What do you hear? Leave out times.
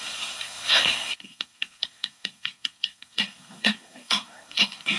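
Wooden paddle beating an unfired clay pot held in the hand.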